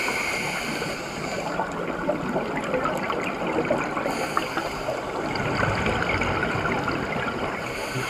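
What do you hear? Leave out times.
Underwater sound of a scuba diver breathing through a regulator, with recurring hissing breaths and rushing, gurgling bursts of exhaled bubbles.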